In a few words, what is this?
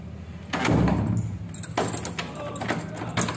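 door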